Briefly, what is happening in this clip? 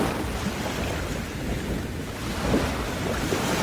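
Ocean surf: waves rushing in and washing out.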